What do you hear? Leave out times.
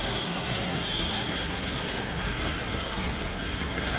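Boeing 747's four jet engines at climb power as the airliner climbs out after takeoff: a steady loud rush with a high whine that slowly falls in pitch.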